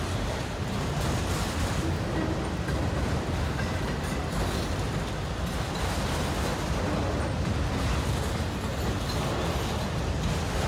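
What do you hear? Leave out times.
A long CSX freight train of loaded autorack cars rolling past, with a steady noise of steel wheels on rail.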